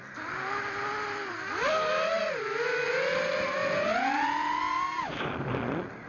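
Brushless motors and propellers of a Realacc XS220 FPV racing quadcopter, driven by Racerstar Labs 28A ESCs, whining as they spin up. The pitch jumps sharply on a punch of throttle at takeoff, wavers, then climbs higher. It cuts off suddenly as the throttle is dropped for a flip, followed by two short bursts of throttle near the end.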